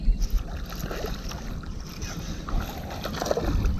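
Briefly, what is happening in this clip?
Casting and retrieving a lure with a baitcasting rod and reel: scattered handling clicks over a steady low rumble of wind and water at the microphone.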